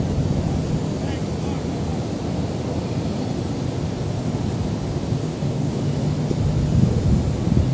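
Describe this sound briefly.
Steady low outdoor rumble of wind on the microphone, with a faint steady hum of distant traffic underneath.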